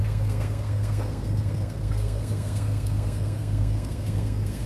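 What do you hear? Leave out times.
Steady low hum of boat machinery running, with an even hiss of wind and water over it.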